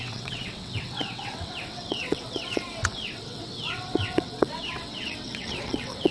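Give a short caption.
Chicks peeping over and over.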